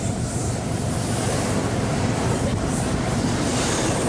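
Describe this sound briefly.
Norfolk Southern freight train passing close by.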